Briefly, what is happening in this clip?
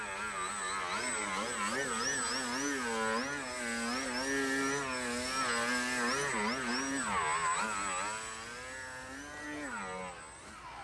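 Radio-controlled Yak 55M aerobatic model plane's engine and propeller, its pitch wavering rapidly up and down with throttle as it hovers and manoeuvres low.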